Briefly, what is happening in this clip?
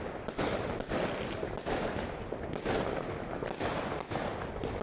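Many fireworks going off at once: a dense, irregular string of sharp bangs and crackles without a pause.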